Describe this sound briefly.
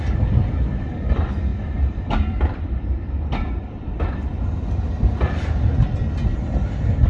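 Train running on the track: a heavy rumble with wheels clicking and knocking over the rail joints.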